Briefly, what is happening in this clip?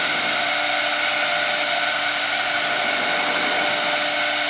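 Steady whir of running machinery.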